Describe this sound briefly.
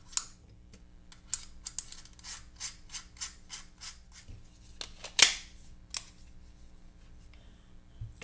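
Hands handling a cordless soldering iron's plastic housing and small hand tools on a workbench: scattered small clicks, taps and scrapes.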